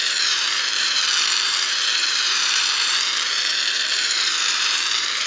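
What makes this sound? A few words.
aerosol can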